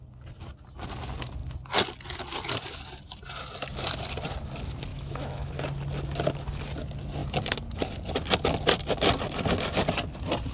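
Plastic bucket form being pried and pulled off a cured concrete block: repeated crackling, creaking and scraping of the plastic against the concrete, busiest in the last few seconds. A low steady hum runs underneath and stops about seven and a half seconds in.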